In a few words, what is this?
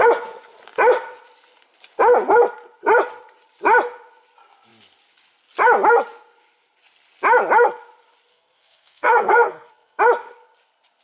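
dog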